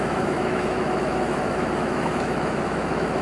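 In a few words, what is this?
boat engine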